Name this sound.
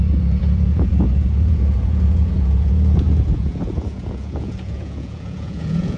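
car engine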